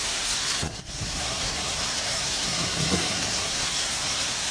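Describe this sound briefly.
Steady summer rain falling on garden plants and lawn.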